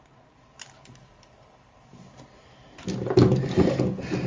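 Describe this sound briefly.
Plastic K'nex rods and connectors clicking and rattling as they are handled and fitted together.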